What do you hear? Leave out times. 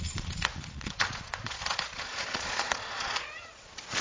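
A large tree being felled: the trunk cracks and pops repeatedly as its uncut wood tears.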